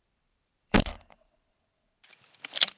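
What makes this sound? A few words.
shotgun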